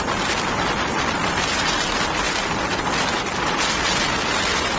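Strong cyclone wind driving a dust storm, blowing hard across the microphone: a loud, steady rush of noise with no let-up.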